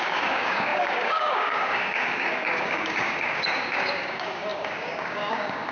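Table tennis rally: the ball clicks sharply off the bats and the table, with a player's shout about a second in, then scattered applause from the hall.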